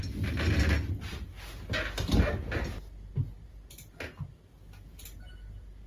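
Fabric rustling and chair creaks as someone settles into a desk chair, then a few separate clicks of a computer mouse.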